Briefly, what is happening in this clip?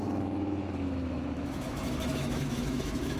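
Loud V8 engines of classic muscle cars running and revving as they pull away one after another, the engine pitch climbing and falling again and again.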